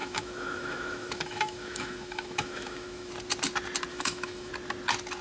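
Scattered light clicks and taps of the plastic and metal parts of an in-dash six-disc CD changer mechanism as a released disc is handled and worked out by hand, over a faint steady hum.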